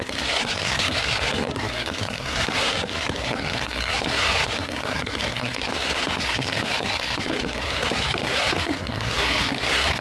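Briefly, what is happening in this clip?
Fireworks crackling: a dense, continuous spray of rapid small pops from crackling firework stars, thick enough to sound rain-like.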